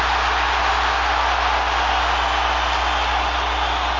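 Large arena crowd cheering and yelling steadily through an on-ice hockey fight, heard through a TV broadcast with a low, steady hum underneath.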